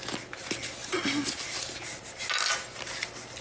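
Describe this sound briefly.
Pencil drawing on sketchbook paper.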